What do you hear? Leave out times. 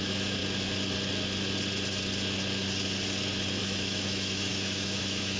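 Minitrike's small engine and propeller running at a steady cruise drone, with wind rushing over the microphone.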